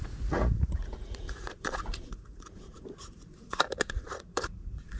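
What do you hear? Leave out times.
Close handling noises as a fishing hook is rebaited: scattered clicks, scrapes and light rustling.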